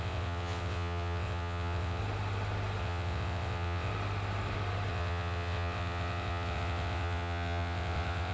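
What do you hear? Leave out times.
New Holland TB120 tractor's diesel engine running steadily as it pulls a New Holland 1036 bale wagon picking up small square bales.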